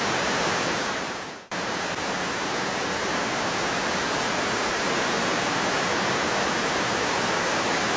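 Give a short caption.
Mountain stream water rushing over rocks, a loud, steady hiss of moving water close to the microphone.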